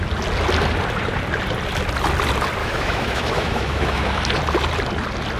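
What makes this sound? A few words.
water waves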